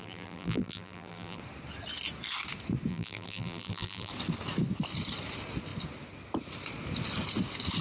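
Clear plastic shrink-wrap being peeled and pulled off a laptop box, crinkling and crackling in irregular bursts, with a few dull thumps.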